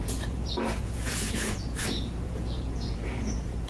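Airtight plastic food container being handled: a few clicks and rustles from its lid, ending in a sharper plastic knock just before the end.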